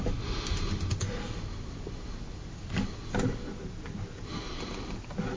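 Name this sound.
computer keyboard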